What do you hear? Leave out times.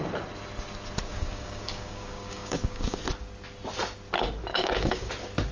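Milling machine running.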